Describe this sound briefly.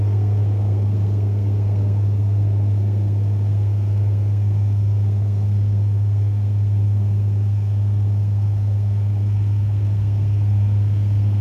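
Turboprop airliner's engines and propellers at takeoff power, heard from inside the cabin.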